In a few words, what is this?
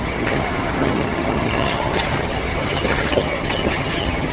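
birds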